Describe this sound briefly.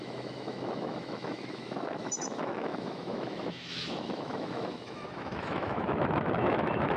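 Wind rushing over the microphone of a moving motorbike, with road noise from the ride.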